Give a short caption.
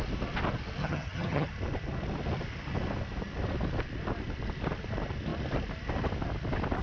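Motorcycle riding, with wind buffeting the camera microphone over the engine.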